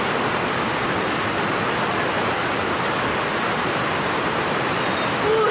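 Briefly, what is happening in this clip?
Heavy rain falling in a steady hiss during a thunderstorm.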